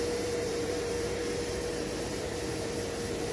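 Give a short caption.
A CNC router's spindle driving a sanding wheel over the surface of a flat board, with the machine's dust extraction drawing through its hoses: a steady, loud whirring noise with one constant hum.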